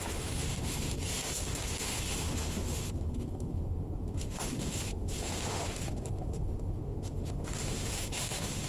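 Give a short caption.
Hands handling a parcel wrapped in clear plastic stretch film and bubble wrap: faint crinkling of the plastic that comes and goes, with short pauses between handlings.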